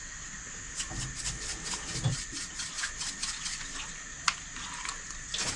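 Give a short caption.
Metal seasoning shaker shaken over raw fish in rapid light rattling runs, with a few sharper knocks and clicks from handling the fish and the plate. A faint steady high hiss runs underneath.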